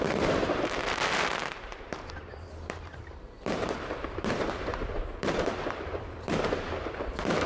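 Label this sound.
fireworks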